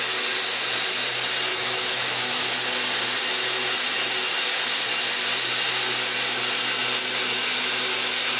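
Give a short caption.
Belt grinder with a red abrasive belt running steadily: an electric motor hum under the whir of the belt over its pulleys, holding one speed without any change.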